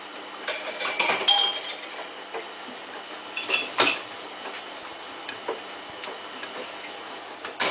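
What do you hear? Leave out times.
Samsung WF8804RPA front-loading washing machine in its main wash, the drum turning a lightweight jacket through the water. A steady hum runs under irregular sharp metallic clinks and clanks as the load tumbles against the drum.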